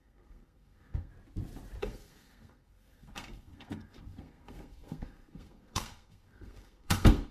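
Rustling and shuffling broken by scattered knocks and thumps as a wooden door is handled, with the loudest couple of sharp bangs about six and a half seconds in.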